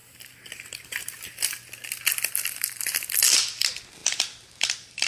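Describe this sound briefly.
Thin plastic packaging crinkling and tearing as a bag of water balloons is pulled open at the mouth: a run of small crackles and snaps.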